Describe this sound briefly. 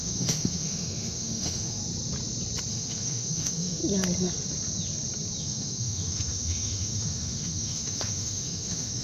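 Insects chirring in a steady, high-pitched drone, with a few faint clicks.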